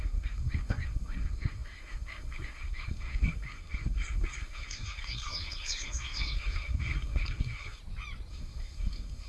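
Brazilian teals calling: a fast run of short repeated notes from several birds that grows denser and climbs higher about four and a half to six and a half seconds in, then stops near the end. A low rumbling noise runs underneath.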